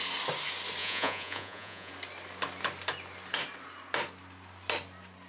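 Hot silicon carbide casting mold hissing for about a second and a half as it is plunged into a bucket of water. Then about eight sharp, irregularly spaced knocks as a metal meat-tenderizer mallet strikes the mold in the water to break it open.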